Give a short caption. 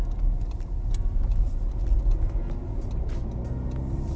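Car engine and road noise heard from inside a VW Golf VII's cabin.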